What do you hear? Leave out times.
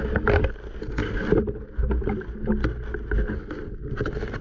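Muffled underwater rumble picked up by a submerged camera, with frequent sharp knocks and clicks as the camera and the netting of the fish trap are jostled in the water.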